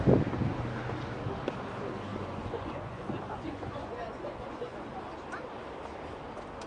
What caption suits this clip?
Soundscapes > Urban
City Walk
Old recording, made probably with phone, during one of my 2015's walks around Gdynia.
cars, city, people, street, traffic, walk